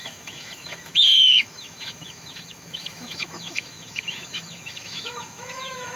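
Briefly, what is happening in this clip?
Day-old guinea fowl keets peeping constantly in quick high chirps.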